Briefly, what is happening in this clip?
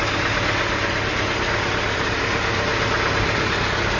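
Band sawmill running, its blade cutting lengthwise through a large teak log: a steady machine noise of motor and blade.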